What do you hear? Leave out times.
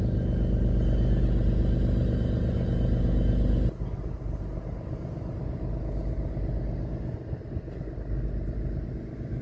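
Docked ro-ro ferry's diesel engines running at berth: a steady, low, loud rumble.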